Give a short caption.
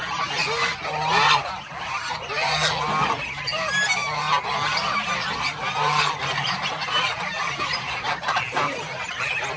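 A flock of domestic geese and goslings honking and calling without pause, many voices overlapping.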